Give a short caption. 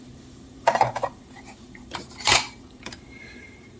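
A few light clicks and taps from handling tweezers and plastic model parts on a worktable.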